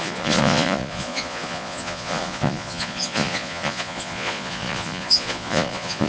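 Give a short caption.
A riding lawn mower on knobby tyres, its differential case broken, being pushed by hand over a gravel alley: tyres crunching with irregular knocks and clunks from the mower. Small birds chirp throughout.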